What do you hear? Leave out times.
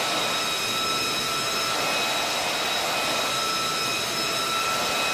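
F-35B Lightning II's F135 jet engine running steadily on the ground, an even rushing noise with a steady high whine.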